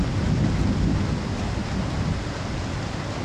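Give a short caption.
Thunderstorm.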